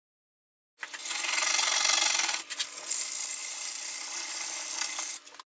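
Steel plane iron rubbed on an abrasive, a continuous scraping hiss that starts about half a second in and stops shortly before the end, with a faint steady hum beneath it.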